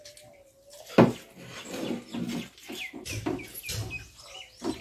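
People eating rice with their hands from steel plates: chewing and lip smacks, with fingers working food on the plates and a sharp knock about a second in. A few short, high, falling chirps come in the middle.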